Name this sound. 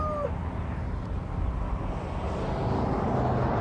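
rooster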